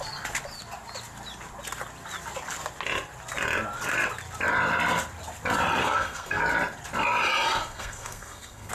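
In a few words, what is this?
pig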